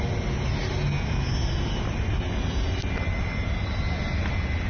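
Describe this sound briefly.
Steady low rumble of outdoor background noise.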